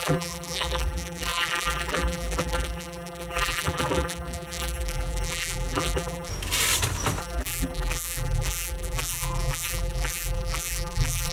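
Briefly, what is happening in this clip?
A knife chopping cabbage on a thick wooden chopping board.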